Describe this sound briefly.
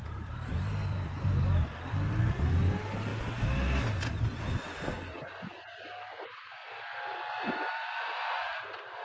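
Motorcycle riding at road speed, heavy wind buffeting on the microphone over the engine.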